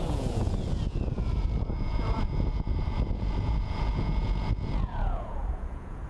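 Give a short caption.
DJI Phantom 2 quadcopter's electric motors and propellers buzzing, heard from its onboard camera with wind on the microphone; the buzz wavers in pitch.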